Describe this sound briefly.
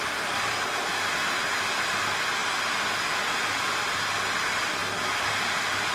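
Blow lamp flame hissing steadily as it reheats a thin phosphor bronze rod.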